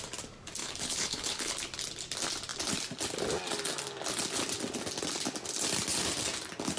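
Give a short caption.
Clear plastic packaging crinkling and crackling as hands unwrap it and slide a flat metal tin out.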